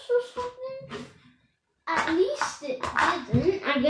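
A boy's voice exclaiming and vocalising without clear words, with scattered clicks mixed in. The sound drops out completely for about half a second just before the middle.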